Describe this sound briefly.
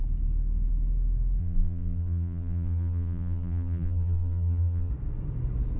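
Car engine and tyre noise heard from inside the cabin while driving on a hill road: a steady low rumble.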